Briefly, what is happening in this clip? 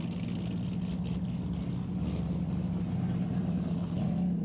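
Car engine running steadily in a low rumble.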